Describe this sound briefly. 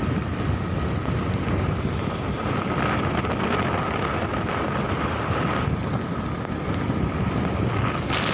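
Wind rushing over the microphone of a moving motor scooter, with road and engine noise under it and a thin steady whine running through.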